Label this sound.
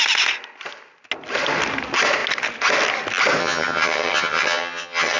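airsoft gun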